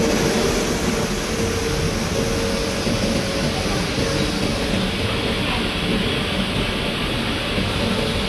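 Steady running noise of cable-making machinery, a constant hiss and hum from the wire-twisting and stranding machines, with a faint steady tone.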